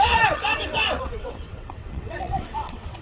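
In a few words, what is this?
shouting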